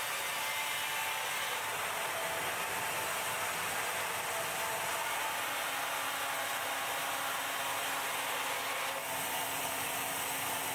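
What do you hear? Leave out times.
Northfield 27-inch band saw with a 1¼-inch hook-tooth blade running steadily while it resaws a pine board fed against its roller resaw attachment.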